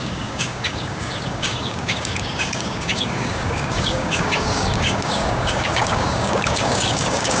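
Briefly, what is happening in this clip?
Birds calling, with short chirps and clicks over a steady background hiss and a faint low hum.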